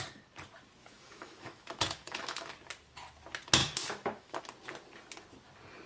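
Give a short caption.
Plastic push-pins of an Intel stock CPU heatsink-fan snapping into the motherboard holes, with lighter clicks and rattles from handling the cooler and its fan lead.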